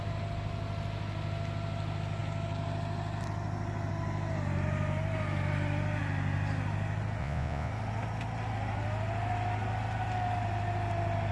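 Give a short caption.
Diesel engine of a Kubota DC70 combine harvester running steadily at idle.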